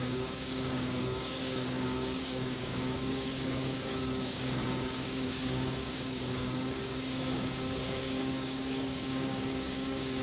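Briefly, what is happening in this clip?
1993 Kawasaki 650SX stand-up jet ski's two-stroke twin engine running steadily at cruising speed, with the hiss of water and spray rushing along the hull.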